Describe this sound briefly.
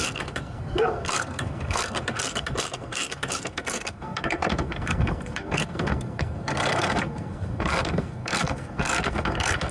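Socket ratchet wrench clicking in quick runs as it turns out the 12 mm seat-rail bolts.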